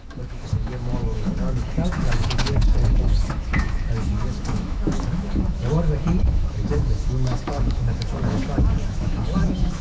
Brussels, European Parliament
A walk in the parliament, at the hemicycle then near the confluence sculpture.